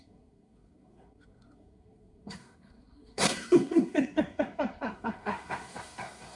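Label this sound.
laughter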